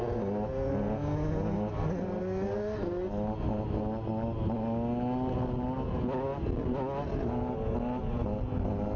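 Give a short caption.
Small supermoto motorcycle engines revving hard and dropping back over and over as the riders ride and hold wheelies, the pitch climbing and falling with each twist of the throttle.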